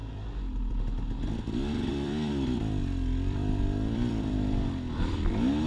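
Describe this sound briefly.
Dirt bike engine crawling over rock ledges, the throttle blipped again and again so its pitch keeps rising and falling. A couple of sharp knocks stand out.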